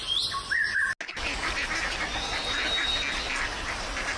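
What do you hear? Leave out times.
Animal calls in several separate cuts.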